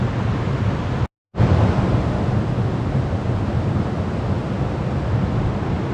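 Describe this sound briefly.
Steady rushing of a slowly flowing river.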